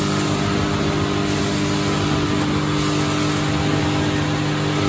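Steady hum of running packaging machinery, several low held tones with no clear rhythm.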